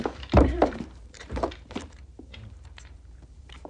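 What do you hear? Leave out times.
Three dull thumps, as of bodies bumping against a door.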